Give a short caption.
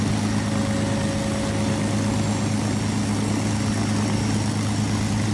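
P-51D Mustang's Packard Merlin V12 idling with its propeller turning: a steady, even engine drone.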